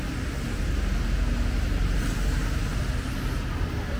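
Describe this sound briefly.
Busy city street traffic: motor scooters and cars passing close by, with a steady low engine rumble and tyre noise.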